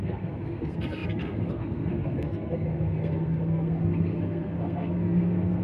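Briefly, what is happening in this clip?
Jet airliner's engines and cabin noise heard from inside the cabin as the plane moves along the runway on the ground.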